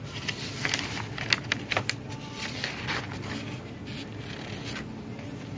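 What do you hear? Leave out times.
Paper pages of a handmade junk journal being turned and handled.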